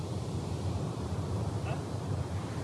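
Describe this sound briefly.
Wind and breaking surf on an open ocean beach, heard as a loud, steady rushing noise heavy in the low end, with wind buffeting the microphone.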